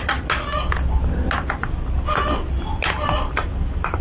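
Irregular light plastic clicks and taps, about ten in all, from an action figure being handled and adjusted in the clip of a clear plastic action-base stand.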